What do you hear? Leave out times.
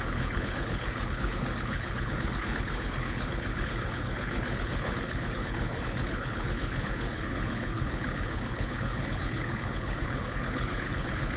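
A small boat's engine running steadily, with a constant drone and no change in speed.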